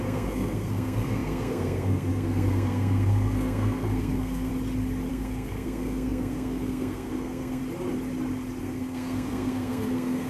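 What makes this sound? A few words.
hum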